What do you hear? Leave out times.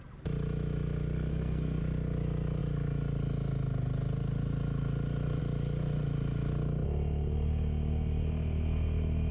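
Motorcycle engine running while riding, the rider's own bike heard close up. After a couple of abrupt changes in the sound, the engine note rises and falls repeatedly as the throttle is worked.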